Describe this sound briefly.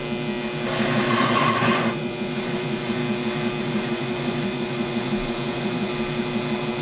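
Taig lathe running steadily while a hand-swung ball turning tool takes a very light finishing cut on a small 304 stainless steel ball.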